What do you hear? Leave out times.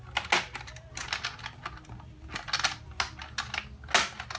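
Hard plastic clicks and knocks from the Toyota Altis climate-control panel housing being handled and pressed back together, at an uneven pace.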